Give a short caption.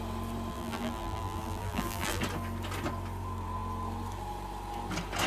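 Caterpillar tracked hydraulic excavator's diesel engine running steadily with a steady higher whine, as the bucket digs into the earth.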